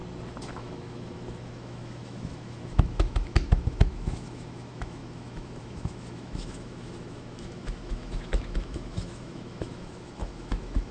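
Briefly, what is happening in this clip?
Hands working at a bakery bench.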